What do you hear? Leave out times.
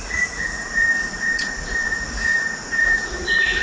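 Tropical forest ambience.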